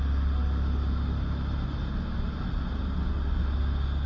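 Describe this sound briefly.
Motor yacht underway: the engines' steady low rumble and the rush of wind and water, with a few light clicks.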